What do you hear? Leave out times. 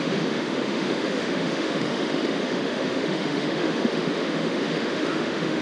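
Steady rush of a shallow mountain river flowing over rocks.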